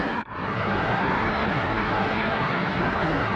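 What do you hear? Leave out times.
Steady road and wind noise heard from inside a moving car's cabin.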